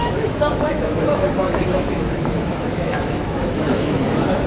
Piata Uniri - Subway to Piata Romana